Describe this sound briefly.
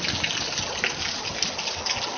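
Heavy thunderstorm rain pouring down: a steady hiss of falling water with many close drops striking.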